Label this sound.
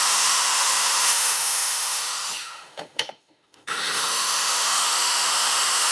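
power tool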